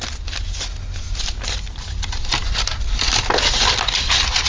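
Paper banknotes rustling and crinkling as a stack of bills is flicked through by hand and slid into a clear plastic binder pocket, in many short ticks and crackles that grow busier in the second half.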